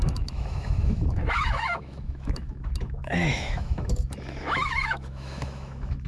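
Steady low hum of the boat's engine while a Penn 4000 spinning reel is cranked against a hooked fish, with a quick run of clicks right at the start. Three short bursts of a man's voice, straining as he reels, come about one and a half, three and four and a half seconds in.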